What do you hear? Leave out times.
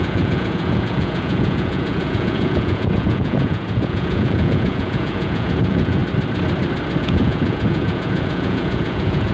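A fishing boat's engine running steadily, a loud, even chugging rumble.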